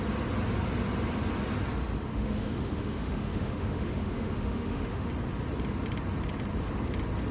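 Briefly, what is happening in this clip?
1949 Ford flathead V8 engine and road noise heard inside the cabin as the car pulls away and gathers speed, growing louder throughout, with the engine note breaking off and picking up again a few times at gear changes on the three-speed column shift.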